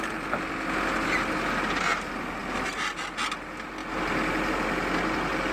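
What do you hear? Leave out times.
Diesel engine of a Manitou MBL 745 HTS backhoe loader running steadily as the machine works.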